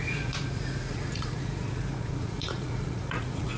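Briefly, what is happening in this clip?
Screwdriver working at small screws in a projector's metal mechanism: a few light, separate metal clicks and faint scrapes over a steady low hum.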